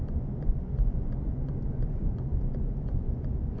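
Inside a car's cabin, the engine and tyres run steadily at low speed in second gear, with the turn signal ticking faintly and regularly.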